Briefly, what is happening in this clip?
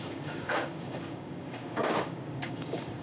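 A few sharp knocks and clatters from kitchen things being handled.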